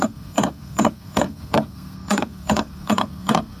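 A hammer tapping repeatedly on a 1985 Grady-White's fiberglass transom, about three sharp taps a second with a quick bounce. The taps sound solid, the sign of sound core with no voids or rot at this spot.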